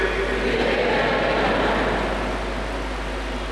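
A congregation answering together in many voices, a blurred swell of sound that peaks about a second in and then fades away. This is the assembly's spoken response to the greeting "Tumsifu Yesu Kristo".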